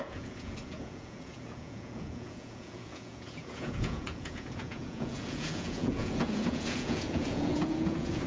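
Hankai Tramway streetcar running, heard from inside the car: a steady rumble with scattered clicks from the wheels on the rails. It grows louder from about halfway through, and near the end a faint whine rises slowly in pitch as the tram gathers speed.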